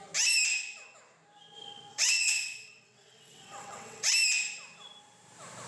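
Parakeets calling: three loud, high-pitched calls about two seconds apart, each about half a second long, with fainter sounds between them.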